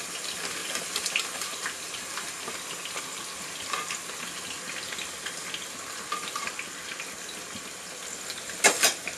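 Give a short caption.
Chopped onions sizzling in hot oil in a pressure cooker, stirred with a metal spatula scraping the pan.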